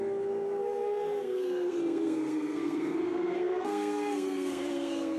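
J-GP2 600 cc four-stroke racing motorcycles at high revs through a long corner, the engine note sinking and climbing, with an abrupt change in pitch about three and a half seconds in.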